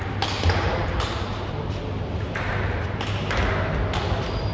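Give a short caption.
Table tennis rally.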